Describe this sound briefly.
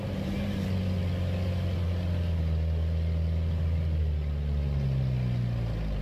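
Off-road 4x4's engine working under load, heard from inside the cab, its pitch rising and falling with the throttle.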